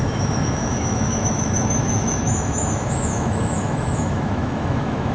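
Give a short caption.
A steady low rumble of background noise.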